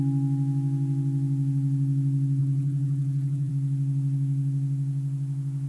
Rue de l'Église, Longny les Villages, France - Longny-au-Perche au Perche - Église St-Martin
Longny-au-Perche au Perche (Orne)
Église St-Martin
Le Glas